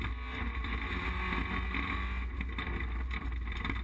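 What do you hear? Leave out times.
Rally car's engine and road noise heard from inside the cabin at speed, with a heavy, steady low rumble. The engine note wavers up and down as the car is driven through the stage.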